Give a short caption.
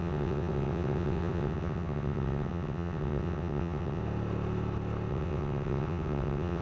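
KTM 1290 Super Duke GT's V-twin engine pulling the motorcycle along the road.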